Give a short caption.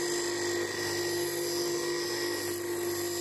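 Bench grinder running steadily with a constant whine, its wheel grinding the edges of small 6 mm MDF pieces held against it to round and true them.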